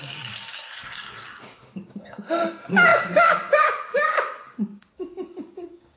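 A short hissing noise lasting about a second and a half, then people laughing in a run of quick repeated bursts from about two and a half seconds in, trailing off into a few short low chuckles.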